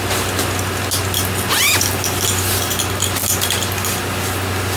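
Soft rustling and scattered light clicks of craft supplies being handled and moved, over a steady low hum, with one brief rising squeak about two seconds in.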